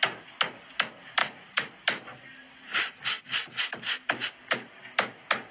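Renovation work banging on a house wall: sharp, evenly spaced hammer-like blows, about three a second, with a short break a little after two seconds in.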